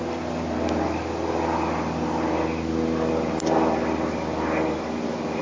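Cessna single-engine propeller plane flying overhead, its engine and propeller giving a steady drone. A sharp click about three and a half seconds in.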